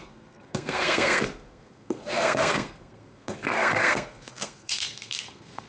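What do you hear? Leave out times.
A blade slitting the plastic shrink wrap on stacked trading-card hobby boxes.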